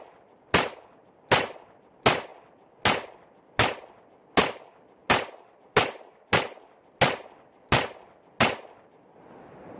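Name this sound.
pistol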